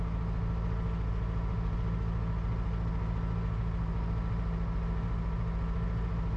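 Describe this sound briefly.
Zetor 7341 Super Turbo tractor's turbocharged diesel engine running steadily under the load of a two-furrow plough.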